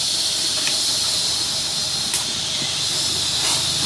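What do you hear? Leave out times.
Steady high-pitched drone of forest insects, with a few faint scattered clicks.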